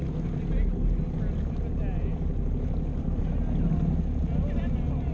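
Jet ski engine running under way, with a steady rumble of wind on the microphone and the rush of water.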